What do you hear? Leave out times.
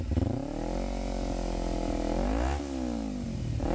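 Kawasaki Ninja 250R's parallel-twin engine through a Musarri slip-on exhaust, idling steadily.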